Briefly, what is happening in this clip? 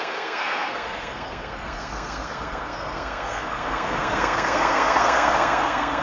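Boeing 737 airliner on final approach passing low overhead.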